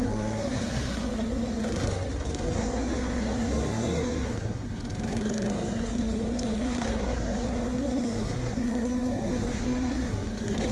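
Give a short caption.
Kawasaki KFX 700 V-Force quad's V-twin engine running and revving, heard from on board. Its pitch rises and falls repeatedly as the throttle opens and closes over the sand track.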